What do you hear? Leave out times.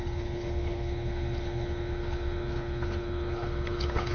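Electric handheld jar vacuum sealer running on a mason jar lid, a steady motor hum as it pumps the air out of the jar.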